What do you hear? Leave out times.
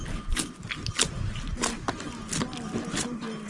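Bread dough being kneaded by hand in a metal basin: many short, irregular squishing and slapping sounds as the dough is pressed and folded.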